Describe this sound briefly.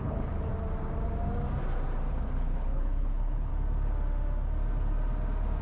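U650 tractor's diesel engine running loud and steady.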